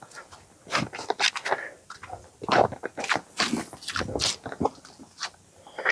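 Spade cutting into grassy turf and soil, a run of faint, irregular crunches and tearing scrapes as a plug of turf is levered up.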